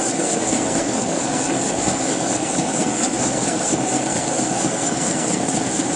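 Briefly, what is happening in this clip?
Printing press machinery running steadily, with a fast, even mechanical clatter.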